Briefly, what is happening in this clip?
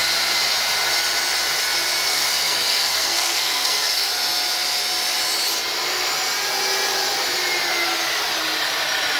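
Portable table saw running and ripping laminate flooring planks lengthwise into narrow strips.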